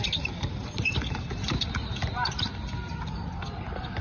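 A basketball bouncing on an outdoor hard court during play, a series of irregular thuds, with players' voices in the background.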